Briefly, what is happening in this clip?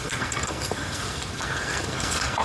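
A small hatchback car drives past and away.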